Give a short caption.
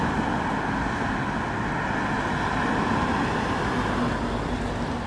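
Street traffic: cars driving along a town street.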